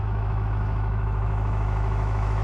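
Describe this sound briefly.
David Brown 995 tractor's four-cylinder diesel engine running steadily under load as it pulls a PTO-driven rotary hay rake.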